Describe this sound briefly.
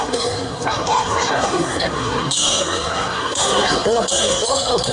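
Basketball game on a hardwood gym floor.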